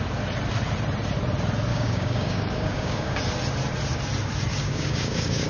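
Metal spatula scraping and pressing on a flat iron griddle as flatbreads cook, over a steady low hum; the scraping strokes come thicker from about halfway in.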